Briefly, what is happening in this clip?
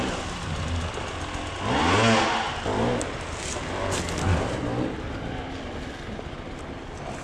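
Off-road enduro motorcycle engine running over rough terrain, revving up and dropping back in pitch a few times.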